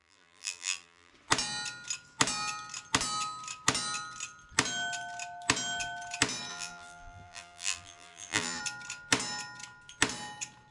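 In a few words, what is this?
gunshot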